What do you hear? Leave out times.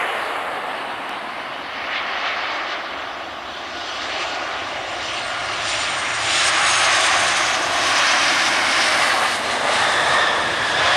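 Boeing 737-800's CFM56-7B jet engines on a landing.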